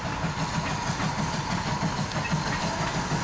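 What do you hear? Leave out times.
GWR 0-4-2 tank engine No. 1450 running with its train, a fast rhythmic beat and steam hiss growing steadily louder as it approaches.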